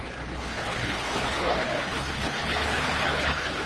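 A small car driving past close by on a narrow street, its engine and tyre noise growing louder about a second in, with people talking nearby.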